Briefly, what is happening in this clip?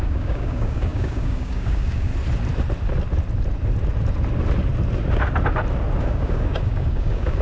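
Heavy wind buffeting on an action-camera microphone, mixed with the rumble and rattle of a mountain bike's knobby tyres rolling fast over a dirt downhill trail.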